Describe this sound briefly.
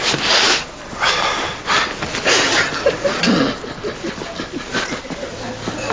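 A person breathing hard and snorting in short noisy bursts, with a few sharp knocks.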